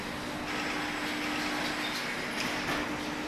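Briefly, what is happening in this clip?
Car assembly-hall ambience: a steady mechanical hum with a low tone under a wash of machine noise.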